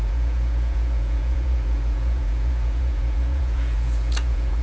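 Steady low hum with a faint hiss behind it, and a brief click about four seconds in.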